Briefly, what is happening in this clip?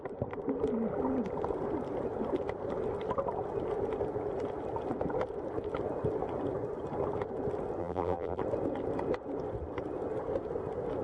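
Underwater sound picked up by a waterproof camera's microphone while snorkeling over a reef: a muffled, steady hum with watery gurgles and short wavering tones.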